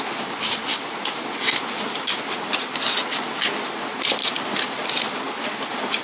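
Playing cards being handled: irregular light clicks and rustles of card stock, with a quick cluster of them about four seconds in, over a steady hiss.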